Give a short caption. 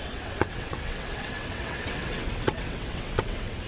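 Heavy butcher's cleaver chopping goat meat on a round wooden chopping block: about seven sharp chops at uneven spacing.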